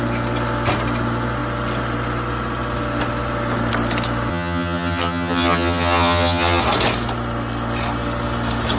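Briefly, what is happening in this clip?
A Bobcat Toolcat's diesel engine runs steadily with clanks and rattles.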